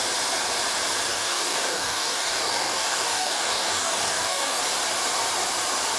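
Two handheld hair dryers running steadily, blowing air over long wet hair as it is dried.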